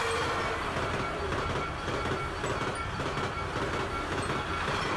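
Passenger train passing over a level crossing. Its rush of noise sets in just after the start, is loudest about half a second in, then the wheels keep up a fast clickety-clack over the rails.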